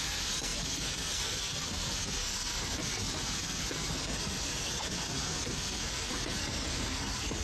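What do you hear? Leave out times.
Steam locomotive venting steam.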